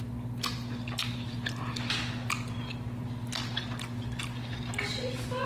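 Close-miked chewing of a mouthful of seafood boil, with scattered soft clicks and smacks, over a steady low hum. A short hummed tone comes near the end.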